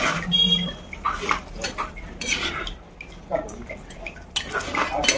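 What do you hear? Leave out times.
Metal spatula stirring thick gravy in a clay cooking pot, with repeated irregular scrapes and clinks against the pot.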